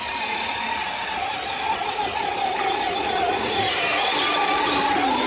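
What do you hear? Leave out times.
Whine of a 1/10-scale RC crawler's electric motor and gears as it churns through muddy water.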